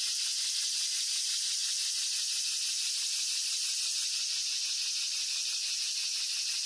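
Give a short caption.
Model horizontal mill engine with a brass cylinder running on compressed air.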